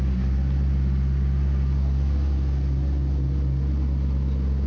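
Maserati Spyder's 4.2-litre V8 idling steadily through a Larini Club Sport X-pipe and sports muffler aftermarket exhaust, with a deep, even rumble.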